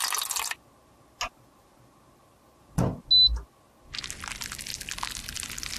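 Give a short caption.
Close-miked lipstick-repair handling sounds: a metal pick and tweezers clicking, tapping and scraping against the lipstick, its plastic tube and small glass vessels, in many short separate strokes. There are longer stretches of soft scraping noise.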